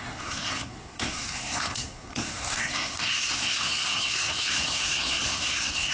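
A utensil stirring and scraping the bottom of a stainless steel pot of oat-milk custard, worked round the base to keep the thickening custard from sticking. There are three sharp knocks against the pot in the first couple of seconds, then steady scraping from about three seconds in.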